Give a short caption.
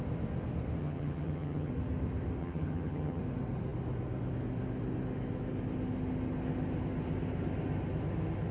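MR-class diesel multiple unit under way: its diesel engine drones steadily under the rumble of the wheels on the track.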